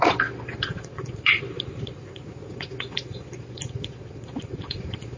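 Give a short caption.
Kittens chewing wet cat food from a plate close to the microphone: short bouts of quick, wet chewing clicks.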